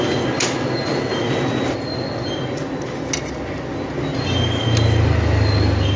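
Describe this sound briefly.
Plastic and metal parts of an HP OfficeJet Enterprise Color X585 printer clicking and knocking as they are handled and fitted by hand, scattered irregular taps over a steady low rumble.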